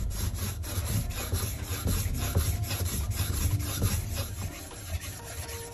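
Steel cleaver blade being pushed and pulled across a whetstone: a quick run of repeated scraping strokes of metal grinding on stone, which tails off near the end.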